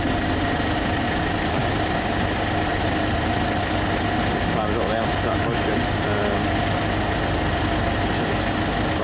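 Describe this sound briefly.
A vehicle engine idling in a steady low hum, with faint voices talking in the background.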